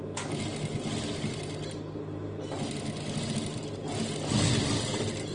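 Sewing machine stitching a cuff onto a dress sleeve, running in three short runs with brief stops between them, the last run the loudest, then a couple of sharp clicks near the end as it stops.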